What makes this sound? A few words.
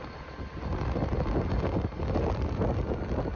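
wind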